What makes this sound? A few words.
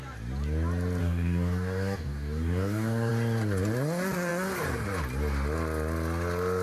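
rally car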